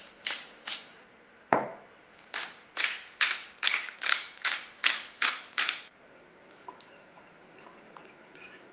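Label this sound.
knife chopping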